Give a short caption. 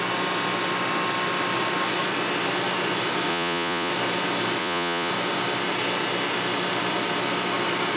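Steady, unbroken drone of ship engine-room machinery.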